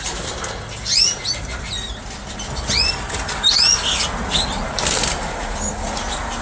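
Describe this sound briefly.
Fife canaries in breeding cages giving short, rising chirp calls, one or two at a time, scattered through, over a steady low hum.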